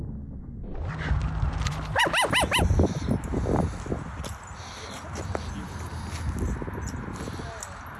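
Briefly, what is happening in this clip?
Dog barking.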